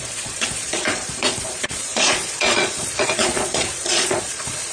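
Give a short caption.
A metal spoon stirring and scraping chopped tomatoes and onions sautéing in oil in a black pot. The strokes are irregular, clattering over a faint sizzle.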